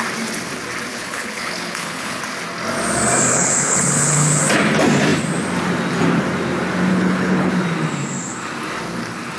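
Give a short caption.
John Deere 544 wheel loader's diesel engine running at varying revs.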